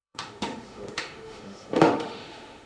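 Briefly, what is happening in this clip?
Dishes and serving ware being set down on a dining table: a run of knocks and clinks.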